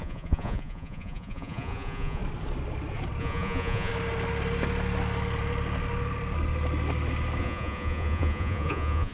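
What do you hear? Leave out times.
Small outboard motor running at low speed.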